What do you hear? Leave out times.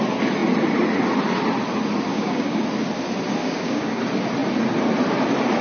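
Steady road traffic noise from passing cars.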